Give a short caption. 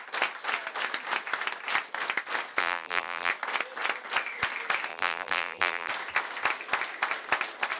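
Concert audience applauding.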